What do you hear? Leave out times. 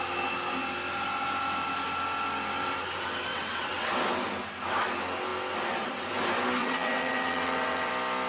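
Power drill motor running in two long runs of steady pitch.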